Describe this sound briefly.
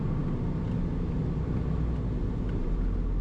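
1994 Dodge Cummins pickup's 5.9-litre inline-six turbo diesel, heard from inside the cab as the truck drives.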